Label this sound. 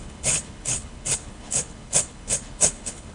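marker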